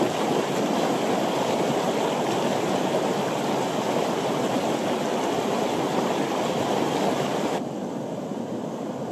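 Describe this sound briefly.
Swollen mountain stream in spate, its water rushing and splashing over rocks, in several clips of differing loudness.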